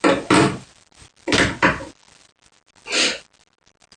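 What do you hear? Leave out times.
Plastic K'nex pieces being handled and set down on a wooden table.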